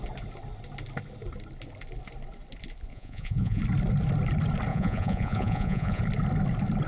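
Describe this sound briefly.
Scuba diver breathing through a regulator underwater.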